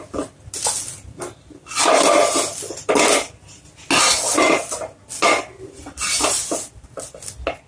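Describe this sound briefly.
A wooden spatula scraping inside a kadhai, pushing a cooked coconut-and-mawa ladoo mixture out onto a plate. The strokes come as about a dozen short, irregular scrapes and taps.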